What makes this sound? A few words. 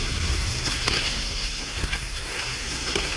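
wind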